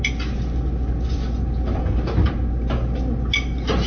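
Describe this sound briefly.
Kitchen clatter of dishes and cutlery.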